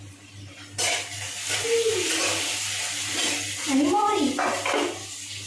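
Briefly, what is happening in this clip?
Chopped onion frying in hot oil in a kadhai, sizzling while a metal spoon stirs and scrapes the pan.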